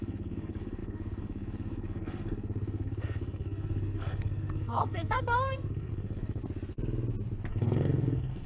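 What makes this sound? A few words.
motorcycle engine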